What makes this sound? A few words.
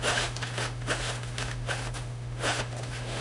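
handling noise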